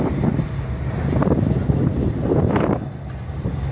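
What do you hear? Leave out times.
Steady drone of a ship's engines heard from the deck, with irregular gusts of wind buffeting the microphone.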